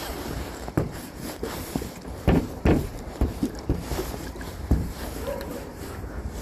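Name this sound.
marker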